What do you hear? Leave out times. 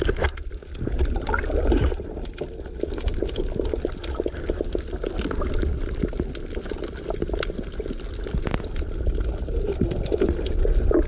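Water sloshing and gurgling, with frequent small knocks and a steady low rumble underneath.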